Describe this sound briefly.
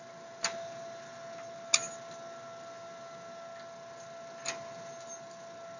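A steady high-pitched hum, joined by sharp clicks and knocks about a dozen times at uneven intervals.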